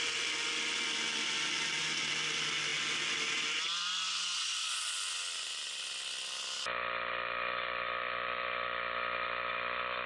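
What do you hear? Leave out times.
Two-stroke gasoline chainsaw running under load as it cuts through a log.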